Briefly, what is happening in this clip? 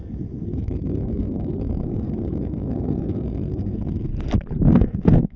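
Sea surf and water sloshing around a handheld camera at the waterline, a steady low rumbling wash with wind buffeting the microphone. A few sudden loud splashes break through.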